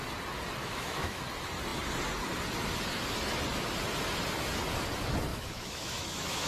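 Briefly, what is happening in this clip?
Heavy ocean surf breaking against and washing over sandstone rock ledges, loud and continuous.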